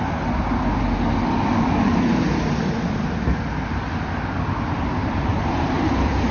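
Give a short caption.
Road traffic on a village street: a steady rumble of passing vehicles, with several cars swelling up and fading away as they go by.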